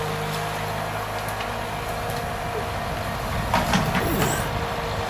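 Wheeled forestry harvester's diesel engine running steadily, with a few knocks about three and a half seconds in. Near the end a loud high whine starts suddenly from the harvester head.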